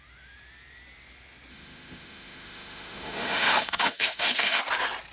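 High-pitched whine of an ECX Torment RC truck's 4000kv brushless electric motor, rising a little in pitch and growing louder along with tyre and gravel hiss. About four seconds in there is a cluster of loud sharp knocks, and the sound then cuts off abruptly.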